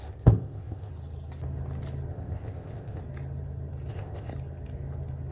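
Spatula stirring and scraping thick cake batter in a stainless steel mixing bowl, with a sharp knock of the utensil against the bowl about half a second in, then the batter sliding and squelching out of the tipped bowl into a loaf pan. A steady low hum runs underneath.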